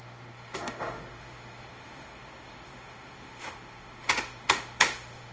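Plastic visor of a full-face motorcycle helmet clicking through its detent positions as it is moved by hand. There are a couple of softer clicks about half a second in, then three sharp clicks in quick succession near the end, over a steady low hum.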